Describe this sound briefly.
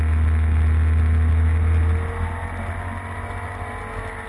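Classic racing sidecar outfit's engine heard onboard at racing speed.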